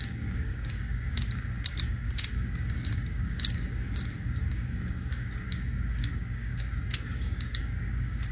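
Small screwdriver driving screws into the metal base brackets of an ICE Tower heatsink cooler: irregular light clicks and ticks of metal on metal, a couple sharper near three and a half and seven seconds in, over a low steady hum.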